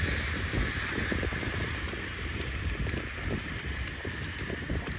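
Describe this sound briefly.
Footsteps in fresh snow.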